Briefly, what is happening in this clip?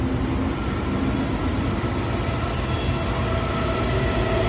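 A train rumbling along.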